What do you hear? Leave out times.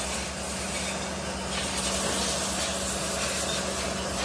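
Multi-spindle drill press running with a steady motor hum, its ring of bits drilling the spoke holes through the flange of a cast aluminium motorcycle wheel hub, with a hiss of cutting and a few sharp clinks of metal.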